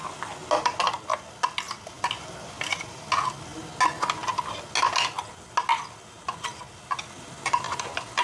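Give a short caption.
Steel spoon scraping and clinking against a stainless-steel mixer-grinder jar, in irregular metallic taps, as thick coconut paste is scraped out into the pan. Under it is a faint steady sizzle from the pan on a low flame.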